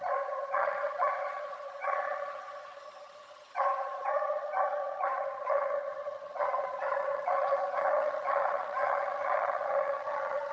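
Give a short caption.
Russian hounds baying in full cry, giving tongue on a hare's trail.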